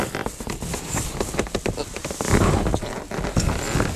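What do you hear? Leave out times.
A few faint clicks.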